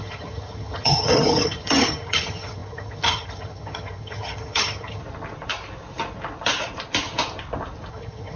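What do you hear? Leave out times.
A spoon scrapes yogurt out of a plastic tub into a saucepan, with scattered light taps and knocks.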